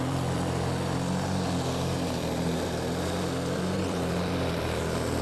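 Volvo pulling truck's diesel engine running flat out under heavy load as it drags the weight sledge, a steady loud drone whose pitch holds nearly level.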